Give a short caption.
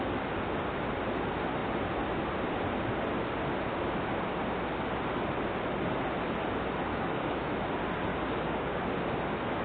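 Loud, steady rush of water that holds unchanged with no breaks.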